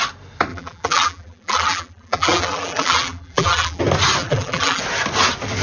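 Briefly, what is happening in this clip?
Steel trowels and a mortar hoe scraping through wet fibre-reinforced cement as it is spread on a basement wall and worked in a mortar tub.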